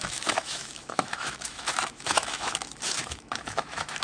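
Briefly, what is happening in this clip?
Plastic shrink-wrap being torn off a hobby box of trading cards and crumpled, a continuous run of sharp crinkles and crackles.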